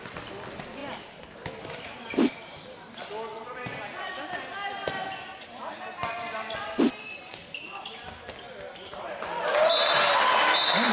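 A handball bouncing hard on a sports hall floor: two loud bounces about four and a half seconds apart, with a few lighter knocks between, over voices in the hall. Near the end the crowd noise rises.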